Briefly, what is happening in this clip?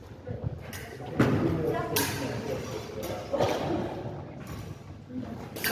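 Practice swords striking in a sparring bout.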